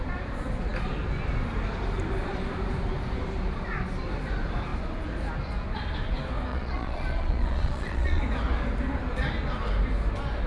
Sitting in the park near the entrance plaza, Binaural recording, Zoom H6+ Soundman OKM II
Huangpu, Shanghai, China, November 2013